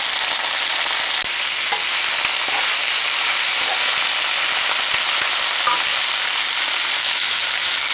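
Shredded cabbage frying in hot oil in a frying pan with a steady sizzle and scattered crackles, as it is stirred and turned with a wooden spatula.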